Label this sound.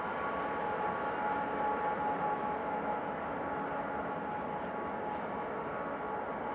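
freight train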